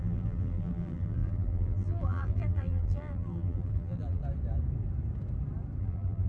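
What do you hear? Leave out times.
Steady low road and engine rumble inside the cabin of a moving passenger van.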